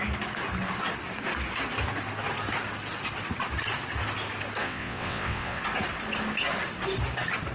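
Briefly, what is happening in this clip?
Light rain and dripping water: drops ticking irregularly on wet surfaces over a steady hiss.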